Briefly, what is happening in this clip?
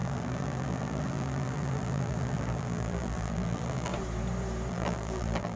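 Case N Series backhoe loader's diesel engine running steadily as the backhoe digs.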